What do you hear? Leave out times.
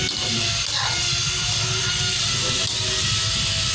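A metal spoon scraping and clicking irregularly against a wok as chicken pieces are stirred, over a steady sizzle from the chicken cooking in its juices. A faint steady hum runs underneath.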